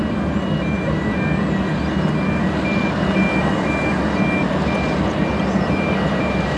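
Steady low rumble of an inter-island ferry's diesel engines as the ship manoeuvres off the pier, with a series of short high beeps, like a reversing alarm, repeating evenly over it.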